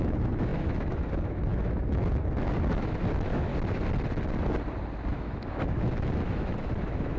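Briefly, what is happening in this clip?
Honda NC700 motorcycle riding a dirt road, its parallel-twin engine running under heavy wind buffeting on the bike-mounted camera's microphone. The sound is loud and steady, with brief dips in level.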